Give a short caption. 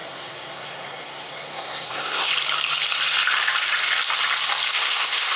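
Whole corn-starch-coated Tai snapper shallow-frying in hot oil, a steady sizzle. It starts quieter.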